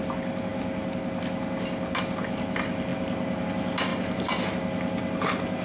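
Small white dog eating from a stainless steel bowl: a handful of faint, irregular clicks of food and muzzle against the metal, over a steady low hum.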